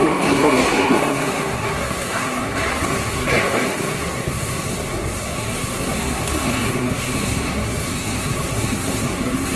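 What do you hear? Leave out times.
Steady machinery rumble of a boat-building workshop.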